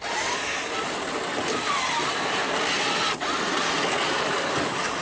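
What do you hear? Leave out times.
Electric drive motors and gearboxes of a 1/6 scale remote-control M5 Stuart tank whining under the clatter of its tracks as it drives and turns. The whine wavers up and down in pitch, and the sound briefly cuts out a few times.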